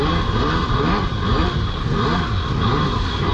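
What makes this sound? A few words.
jet ski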